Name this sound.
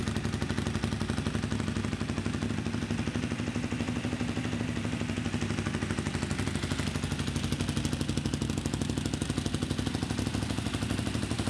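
motorcycle engine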